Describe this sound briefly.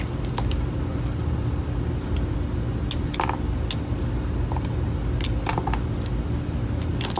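Snap-off utility knife blade cutting thin slices from a bar of clear soap, giving scattered, irregular crisp clicks and snaps.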